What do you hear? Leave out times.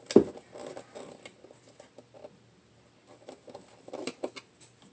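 Small hand screwdriver turning a screw through a plastic drawer latch into a wooden drawer front, making scattered light clicks and scratchy scrapes.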